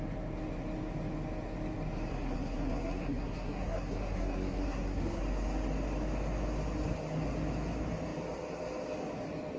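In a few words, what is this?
diesel locomotive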